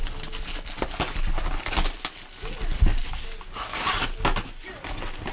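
A cardboard trading-card box being handled and torn open by hand: crinkling and crackling of the wrap and the cardboard, then foil card packs rustling inside, with a single sharp knock about halfway through.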